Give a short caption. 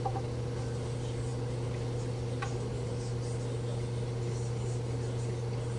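A few faint taps and scrapes as a 2x6 pine board is handled on a workbench, over a steady low hum.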